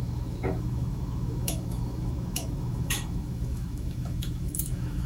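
A few faint, sharp clicks spread over several seconds, from fly-tying scissors snipping the monofilament ends and small tools handled at the vise, over a low steady hum.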